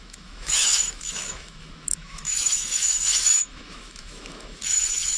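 Ultralight spinning reel being cranked in three short spells, its gears whirring with a thin whine as line is wound in, and a single sharp click between the first two spells.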